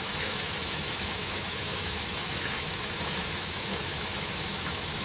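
Battered squirrel pieces frying in a skillet of hot oil: a steady sizzle.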